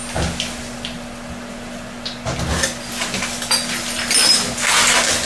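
Hands working stainless water-pipe fittings and tools: scattered light clicks, scrapes and rustling of metal parts and cloth, with a few sharper knocks in the last couple of seconds, over a faint steady hum.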